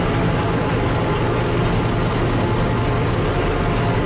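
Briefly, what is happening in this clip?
Steady running of corn-harvesting machinery heard from inside a tractor cab: the tractor engine and a self-propelled forage harvester chopping corn alongside, a constant drone with a held whine of several tones over it.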